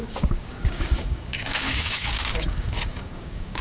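Light handling noise of small plastic medical supplies on a tabletop: a few soft clicks and knocks, with a rustle about two seconds in.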